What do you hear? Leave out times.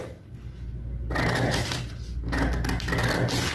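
Large dressmaker's shears cutting through brown pattern paper, a series of crisp snips.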